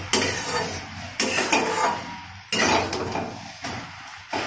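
Metal spatula scraping and knocking against a metal kadai as spinach and mixed vegetables are stirred, in a string of separate strokes.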